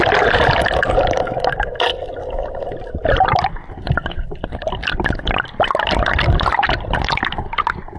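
Sea water sloshing and splashing around a camera at the ocean surface, gurgling as it dips underwater, with many short irregular splashes.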